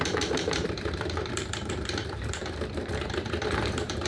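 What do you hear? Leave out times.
Homemade solenoid engine of a small model car.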